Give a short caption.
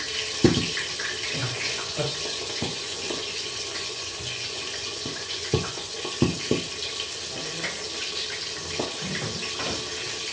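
Milkfish frying in hot oil in a covered pan: a steady sizzle with scattered pops and crackles.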